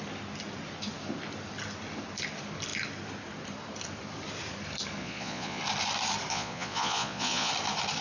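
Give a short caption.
Close-up eating sounds: scattered small clicks and chewing.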